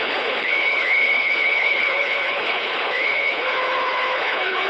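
CB radio receiver hissing with static on an open channel while nobody transmits. A faint wavering whistle comes and goes about a second in, and a few steady whistle tones sound briefly past the middle.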